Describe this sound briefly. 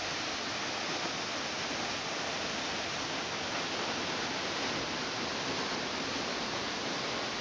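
Waterfall pouring into a rocky pool: a steady, unbroken rush of falling water.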